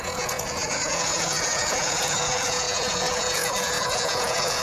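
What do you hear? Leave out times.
Electric motor and gearbox whine of a 1/12-scale RC crawler climbing a grassy dirt trail.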